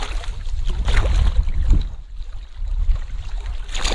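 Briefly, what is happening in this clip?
Water splashing and sloshing in repeated short bursts around a landed striped bass in shallow water, over a heavy low rumble on the microphone.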